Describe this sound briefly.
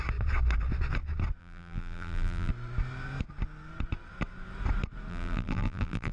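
Honda CBR600F inline-four motorcycle engine under way, its pitch climbing again and again as it accelerates through the gears, with brief drops at the gear changes. Many short clicks and crackles run over the engine sound.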